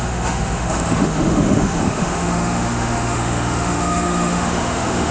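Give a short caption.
Heavy diesel engines of a JCB backhoe loader and a combine harvester running steadily, their pitch stepping up or down a few times.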